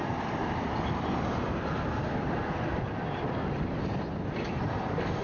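Steady, loud, low rumbling noise with no clear rhythm or distinct events.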